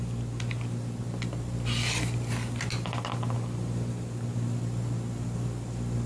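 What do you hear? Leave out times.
A rotary cutter slicing through two layered fabric squares along an acrylic ruler.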